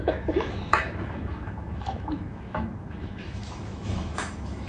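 Scattered light clicks and taps over a low, steady room hum, a few sharp ones spaced out and the loudest near the end.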